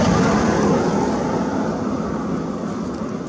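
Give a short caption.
A motor vehicle passing by.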